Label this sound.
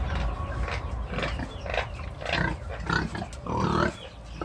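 pig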